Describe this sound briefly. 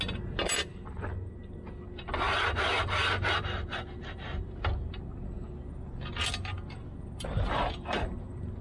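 Metal parts being handled on a steel workbench: scattered scrapes, rubs and light clinks.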